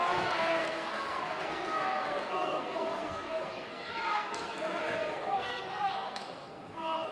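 Several voices shouting over one another from around a fight cage, typical of cornermen and spectators calling to grappling fighters, with a couple of sharp knocks about four and a half and about six and a half seconds in.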